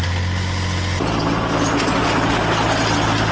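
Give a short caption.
Mini excavator's diesel engine running steadily.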